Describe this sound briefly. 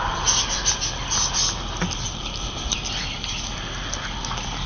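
Two cats eating wet canned cat food.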